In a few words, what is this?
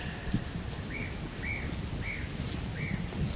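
sheep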